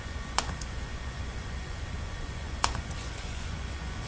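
Two short, sharp computer-mouse clicks about two seconds apart, over a faint low room hum.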